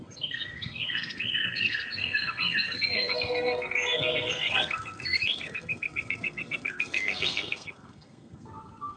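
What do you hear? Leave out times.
Wild birds calling.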